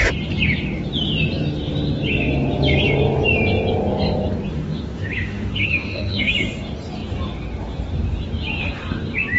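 Birds chirping: many short, high chirps, some sweeping down in pitch, scattered all through, over a faint low background rumble.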